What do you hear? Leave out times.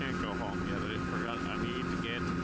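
Kawasaki ZX-10R inline-four engine cruising at highway speed, its note holding one steady pitch over a rushing wind and road noise.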